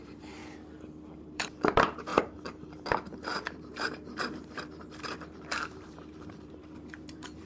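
Slurping soya milk from a small carton through a straw, with irregular sucking rasps starting about one and a half seconds in as the carton runs dry.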